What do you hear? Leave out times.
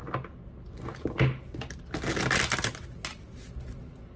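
Hands shuffling a deck of cards: runs of light clicks and taps.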